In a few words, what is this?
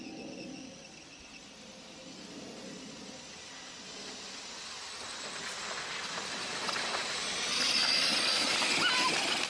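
RC truck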